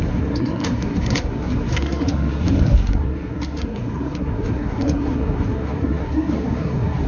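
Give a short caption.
Steady road and engine noise heard from inside a moving car's cabin.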